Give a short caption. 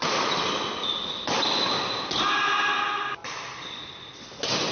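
Badminton rackets striking a shuttlecock in a rally: five sharp smacks, each ringing on in a large hall's echo.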